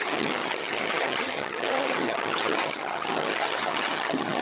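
River water rushing and splashing steadily at a shallow ford.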